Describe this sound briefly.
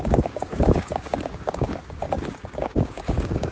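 Hoofbeats of a purebred Arabian horse moving at a quick gait, a fast run of strokes.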